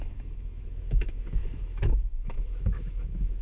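Dull knocks and rustling as a person climbs over the folded second-row seat into the third row of a large SUV, over a steady low rumble. The strongest knock comes a little past halfway.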